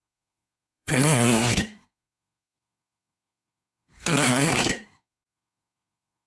Hollow tube zipper sound
zipper, zip, plastic, along, nails, zipping, rattle, ridges, unzip, sliding